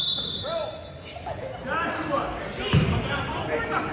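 A referee's whistle blows one steady, high note for about a second. Players and spectators then shout in the gym, and a basketball thuds on the hardwood floor a couple of times near the end.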